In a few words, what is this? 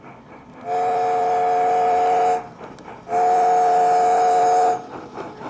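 steam locomotive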